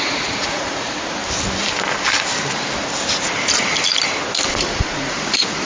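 Metal bottle caps clicking against each other and the wooden tabletop as a gloved hand sorts them: scattered light clicks, a quick cluster a little past the middle and one sharper click about five and a half seconds in.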